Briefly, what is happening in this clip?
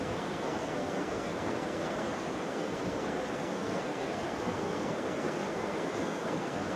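Waterfall plunging into a pool: a steady, even rush of falling water.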